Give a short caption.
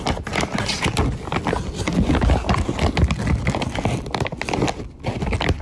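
Thin plastic bag being unwrapped from a revolver by hand, crinkling and rustling in a dense run of irregular crackles.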